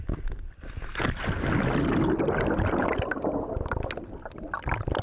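Pool water splashing about a second in, then a dense rush of bubbles and sloshing, muffled and heard from under the surface.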